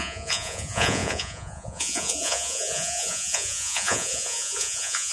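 Light metal clicks and scraping from a motorcycle's rear axle: the loosened axle nut is spun off by hand, then the axle shaft is slid out of the swingarm and wheel hub.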